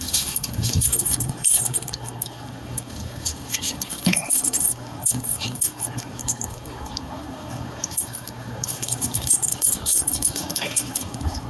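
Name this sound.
metal jingle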